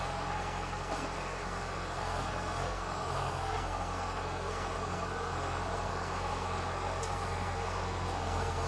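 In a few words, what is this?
combine harvester engine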